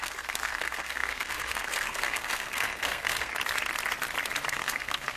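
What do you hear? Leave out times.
Audience applauding: many hands clapping at once, breaking out suddenly and holding steady.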